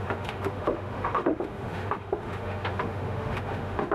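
Footsteps in flip-flops on wooden porch decking: a string of irregular light slaps and knocks, some quicker than others, thinning out near the end.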